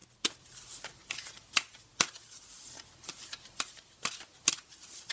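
A deck of large oracle cards shuffled by hand: a run of short, sharp card snaps, roughly two a second and unevenly spaced, with soft sliding of cards between them.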